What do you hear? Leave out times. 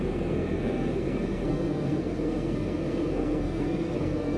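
Small forge burning with a steady, even rushing noise while a blade heats in the fire.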